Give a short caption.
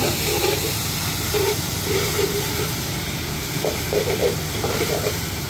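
Chopped tomatoes and onions sizzling in hot oil in a metal wok over a gas flame. A metal ladle stirs and scrapes them around the pan.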